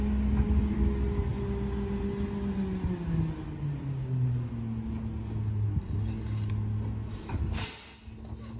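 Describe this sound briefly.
McNeilus rear-loader garbage truck's engine idling.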